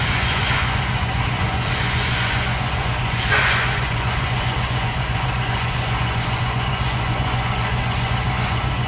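Milking machine running under vacuum: a steady low mechanical hum with a hiss of air as the teat cups of a NuPulse milker claw are put on a cow. A brief louder hiss comes about three and a half seconds in.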